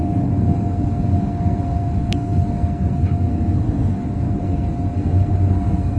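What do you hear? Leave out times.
ICE 3 high-speed electric train running over a steel bridge, heard from inside the front passenger compartment.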